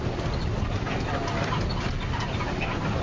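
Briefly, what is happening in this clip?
Steady loud rumble of a moving vehicle, with short rattles and clatter throughout.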